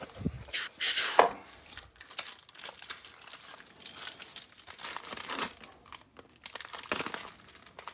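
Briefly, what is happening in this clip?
A foil trading-card pack wrapper being torn open and crinkled by hand.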